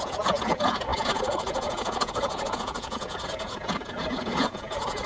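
Scraping and handling noises from hands and tools working on the Catalina 25's swing-keel hanger and pivot hardware, heaviest about half a second in and again near the end, over a fast, even ticking.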